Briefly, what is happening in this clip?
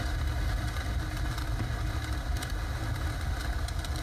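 Fountain fireworks burning.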